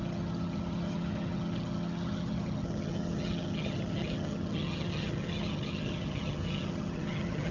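Portable petrol generator running with a steady engine hum. From about three to six and a half seconds in come bursts of hiss as a remote-control crawler truck drives through the shallow pond water.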